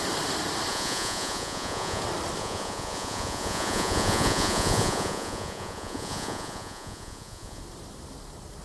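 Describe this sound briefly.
Ocean surf breaking on a sandy beach, a steady wash of noise that swells and ebbs.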